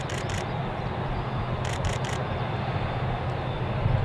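Airbus A380 jet engines at low taxi thrust: a steady rumble and hiss that swells near the end. Twice, a quick burst of three sharp high clicks cuts through, once right at the start and again about two seconds in.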